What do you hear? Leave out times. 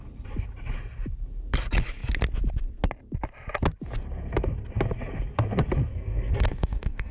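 Handling noise on a GoPro camera housing.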